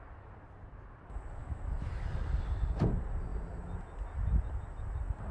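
A car hood being lifted open, with a scrape about two seconds in and one sharp click about a second later, over a steady low rumble.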